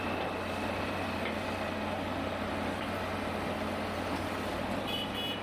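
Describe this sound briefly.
Heavy diesel engines of tipper trucks and a tracked excavator running steadily while sand is unloaded.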